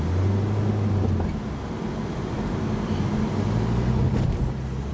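Nissan Altima sedan driving, heard from inside the cabin: a steady low engine drone over road and tyre noise, its pitch stepping down about one and a half seconds in and rising again later.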